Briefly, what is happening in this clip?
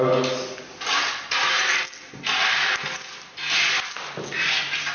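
Swiss 10-Rappen coins clinking and sliding against one another on a wooden table, in repeated bursts with short pauses between.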